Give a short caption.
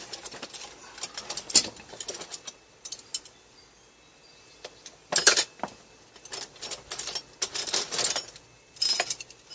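Metal hand tools such as screwdrivers and pliers clinking and clattering against each other as they are rummaged through in a plastic tool box, in irregular clusters.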